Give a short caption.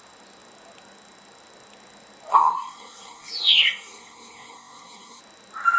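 African grey parrot whistling and chirping.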